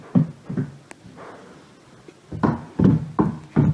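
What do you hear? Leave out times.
A toddler making short, soft wordless vocal sounds close to the microphone.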